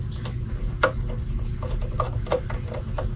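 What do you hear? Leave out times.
Irregular light clicks and taps of fingers handling the case of an MFJ-870 SWR/watt meter while fitting its outside screws by hand, over a steady low hum.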